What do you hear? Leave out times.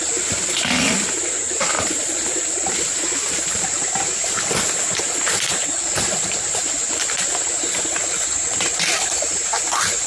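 A steady high-pitched insect drone with scattered sharp knocks and clicks.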